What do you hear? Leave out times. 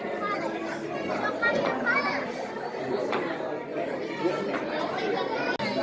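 Young children's voices and the chatter of a crowd in a large hall.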